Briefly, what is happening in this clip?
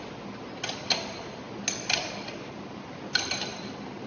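Steel open-end wrench clinking against a bolt as it is fitted, turned and repositioned: short metallic clinks at irregular intervals, often in pairs.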